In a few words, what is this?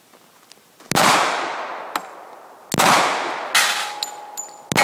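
pistol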